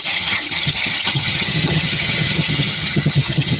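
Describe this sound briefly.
Water and pork tipped from a steel bowl into a wok, with a string of clatters and knocks.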